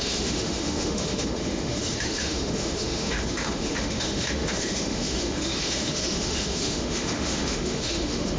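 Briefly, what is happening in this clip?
52-inch Hunter Westminster ceiling fan running at speed: a steady rush of air from the blades.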